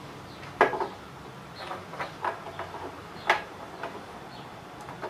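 Scattered metal clicks and clinks of a wrench and clamping hardware as a casting is tightened down in a jig on a milling machine table, with two sharper clanks about a half and three seconds in.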